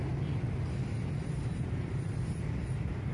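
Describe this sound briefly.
Steady din of dense motor-scooter traffic passing close by, many small motorbike engines running at once.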